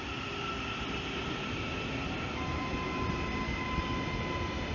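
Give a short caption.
Northern Class 331 electric multiple unit running in along the platform: wheels rumbling on the rails.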